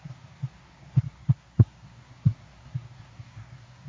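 A few dull, low thumps, three in quick succession about a second in and a softer one shortly after, over a faint steady room hum.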